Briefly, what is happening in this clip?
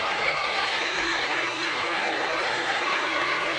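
McDonnell Douglas MD-11F trijet freighter's jet engines running at low taxi power as the aircraft rolls along the taxiway: a steady rush with a thin high whine, holding level throughout.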